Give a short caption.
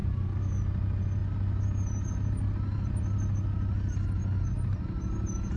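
CFMOTO 625 ATV engine running steadily at low revs as the quad crawls at walking pace over a rough forest trail, with a faint higher whine alongside.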